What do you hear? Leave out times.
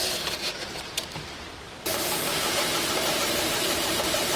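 Homemade 2x42 belt sharpener, its belt driven directly by a 750-watt variable-speed motor, running steadily while a steel chisel is held against the moving abrasive belt.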